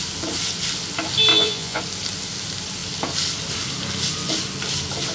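A spatula stirring chicken gizzards in masala in a nonstick frying pan, with scattered scrapes and light knocks against the pan over a steady sizzle. A short, higher-pitched scrape comes about one and a half seconds in.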